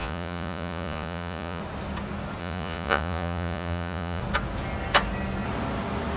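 About half a dozen light metal clicks and taps, spaced irregularly, as hand tools are handled on a steel workbench; the loudest comes a little past the middle. A steady low hum runs underneath.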